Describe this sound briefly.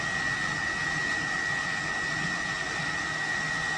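A hair dryer running steadily: an even rush of air with a thin, steady high whine.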